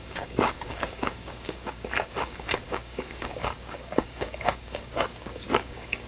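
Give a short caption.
A person chewing a mouthful of raw silver pomfret sashimi wrapped with romaine lettuce, onion and green chili: a steady run of small crunches and lip-smacking.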